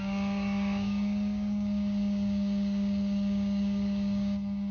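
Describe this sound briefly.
Automatic key-cutting machine cutting a new key blade to the rekeyed lock's changed wafer code.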